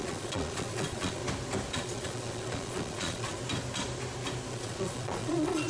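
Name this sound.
clicks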